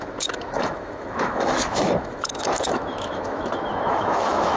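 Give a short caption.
Scattered metallic clicks, clinks and scrapes of small metal parts and tools being handled on a bench.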